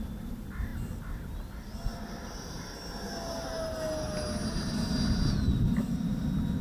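The 64 mm eight-blade electric ducted fan of an RC model jet whining in flight, faint over wind rumble on the microphone. The high whine climbs in pitch about one and a half seconds in, holds, and falls back near the end.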